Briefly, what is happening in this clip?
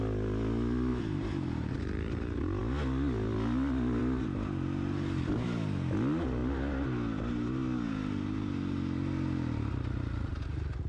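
450cc four-stroke motocross bike engine, heard up close from the bike itself, revving up and dropping off over and over as the rider works the throttle and shifts gears around the track, with some rattle and scrape.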